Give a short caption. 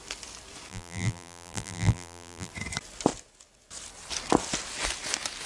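Small hand digging tool scraping and chopping into loose forest soil, giving irregular scrapes and clicks.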